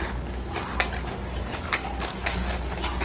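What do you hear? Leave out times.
Close-miked eating by hand: chewing and wet mouth smacks with irregular sharp clicks as rice is mixed and eaten, over a low steady hum.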